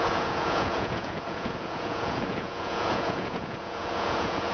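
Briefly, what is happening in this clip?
Leyland Olympian 11m double-decker bus under way, heard from inside: a steady drone of engine and drivetrain with a few faint held tones, mixed with rushing wind and road noise.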